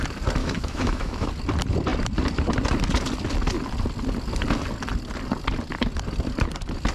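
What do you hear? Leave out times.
Mountain bike riding along a dirt trail: tyres rolling over dirt and roots, the bike rattling and clattering over bumps, with wind buffeting the microphone.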